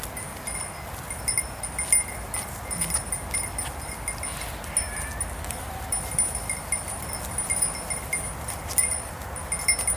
grazing sheep, bird, highway in the background
Capation : ZOOMH4n
15 April 2022, 19:00